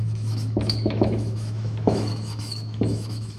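Marker pen writing on a whiteboard: short strokes and squeaks of the nib as the words are written, over a steady low hum.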